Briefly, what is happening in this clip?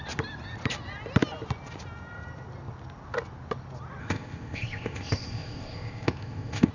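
A basketball bouncing and being dribbled on an outdoor asphalt court, with sharp, irregular bounces and the thud of shots throughout.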